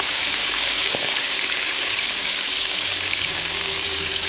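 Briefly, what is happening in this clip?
Fish steaks frying in hot oil in a wok: a loud, steady sizzle.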